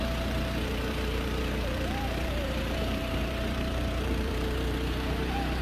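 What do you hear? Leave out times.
Mudskipper 16 hp, 420 cc single-cylinder long-tail mud motor running steadily under way, pushing a jon boat along at an even speed.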